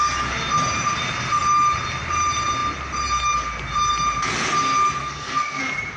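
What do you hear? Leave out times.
Container tractor-trailer's diesel engine running under slow manoeuvring, with short bursts of hiss at intervals.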